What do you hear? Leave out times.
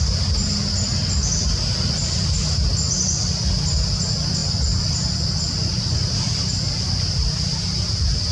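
Steady high-pitched insect drone.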